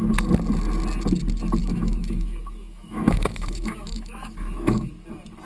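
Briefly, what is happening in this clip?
Canoe hull scraping and knocking over riverbed stones as it is hauled through shallow water, in loud irregular spells with quieter gaps between.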